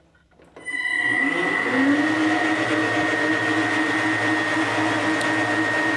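A lathe's VFD-driven three-phase induction motor and gear drive start about half a second in. The pitch rises for about a second as the drive ramps up to speed, then settles into steady running with a strong high whine. Light clicks from the control buttons come before the start.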